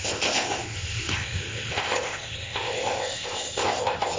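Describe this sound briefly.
Steel ladle stirring and scraping against the sides and bottom of an iron kadai, mixing spice powders into a tamarind liquid. It makes repeated quick scraping strokes with short pauses between bouts.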